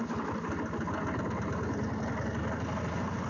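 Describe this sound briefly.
1947 Harley-Davidson's V-twin engine idling steadily, newly brought back to running after sitting some 60 years.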